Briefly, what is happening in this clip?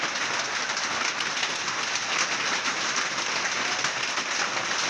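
Heavy rain mixed with hail pelting the ground, a loud, steady hiss of countless small impacts.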